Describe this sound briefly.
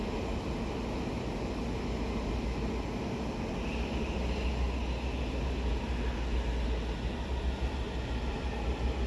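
Munich U-Bahn train running through a tunnel, heard from inside the passenger car: a steady low rumble of wheels on rails with a faint electric motor whine.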